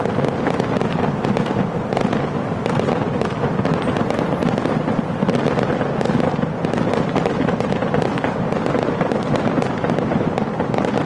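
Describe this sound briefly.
Distant fireworks display.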